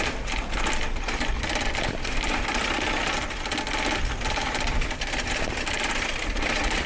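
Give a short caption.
A bicycle ridden over city streets: rapid mechanical ticking and rattling from the bike over steady street noise.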